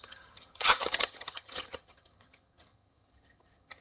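Foil Pokémon Hidden Fates booster-pack wrapper crinkling and tearing, loudest about a second in, followed by softer rustles of the cards being handled.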